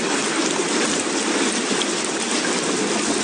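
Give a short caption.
Steady, even hiss of rain-like falling water, with no swells or breaks.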